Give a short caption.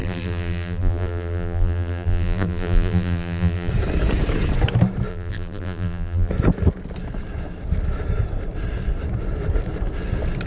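Riding noise from a mountain bike on a dirt trail, picked up by a chest-mounted action camera: wind buffeting the microphone and tyre rumble, with frequent small rattles and knocks from the bike over bumps.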